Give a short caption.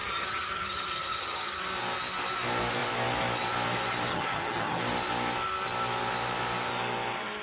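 Steady buzz and whine of the X550AIOP quadcopter's motors and propellers while it holds a hover, heard through the FPV video downlink's audio under heavy hiss. A high whine wavers slightly in pitch as the throttle shifts.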